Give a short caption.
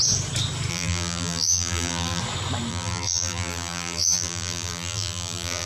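A bird calling.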